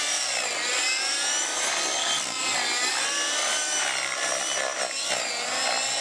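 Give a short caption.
Radio-controlled nitro model helicopters' engines and rotors whining, several pitches rising and falling continually as the helicopters throttle and swing through aerobatics.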